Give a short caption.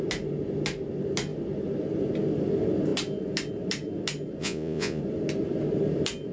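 Hand hammer striking red-hot mild steel on an anvil in bursts of quick blows, with a short ring after a few strikes, as the strip is bent around to form a wrapped tomahawk eye. A steady low noise runs underneath.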